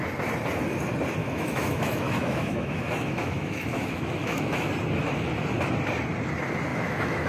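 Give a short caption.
Passenger train coaches running at speed over a steel truss railway bridge, heard from an open coach door. Wheels rumble and clatter on the rails, with a steady high ring over it all.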